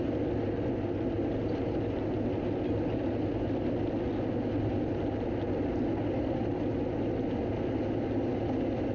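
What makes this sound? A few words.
motor grader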